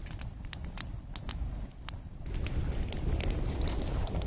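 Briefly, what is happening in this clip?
Irregular crackling with many sharp clicks over a low rumble.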